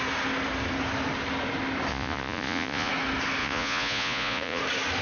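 Ice hockey arena sound during play: an even wash of skates on the ice with scattered faint clicks of sticks and puck, over a steady hum.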